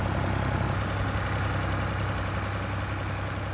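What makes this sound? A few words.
tractor engine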